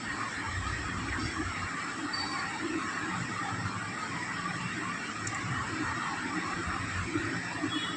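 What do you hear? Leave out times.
Steady background hiss, even throughout, with no distinct clicks or tones.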